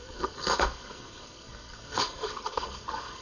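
Packing tape torn off a cardboard shipping case and the cardboard flaps pulled open: a few short, sharp crackles and rips, the loudest about two seconds in.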